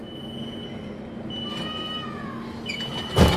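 Interior of a DUEWAG B80D light-rail car with a steady electrical hum. A high steady beep sounds three times, then the sliding doors shut with two loud bangs near the end.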